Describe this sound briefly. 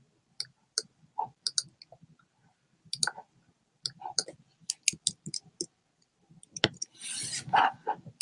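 Computer keyboard keys and mouse buttons clicking in an irregular series of light clicks.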